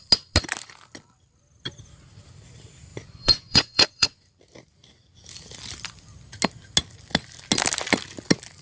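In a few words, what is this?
digging tool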